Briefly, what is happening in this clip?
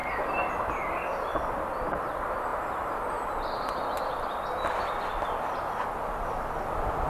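Small birds chirping and singing in short scattered calls over a steady background rush of outdoor ambience.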